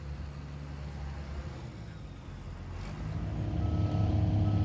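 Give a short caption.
Modified diesel pickup's engine running at a steady held rpm while staged on the pulling sled before its pull.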